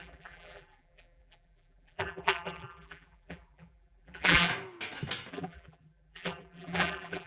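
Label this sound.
action figures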